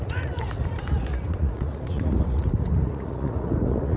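Short shouts from voices across an outdoor soccer field during play, over a steady low rumble.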